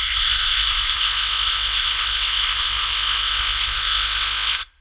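Cordless impact driver hammering steadily on the top nut of a Bilstein 5100 strut, run in reverse as needed for it to tighten, then stopping abruptly near the end.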